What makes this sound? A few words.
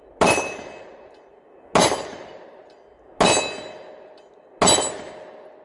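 pistol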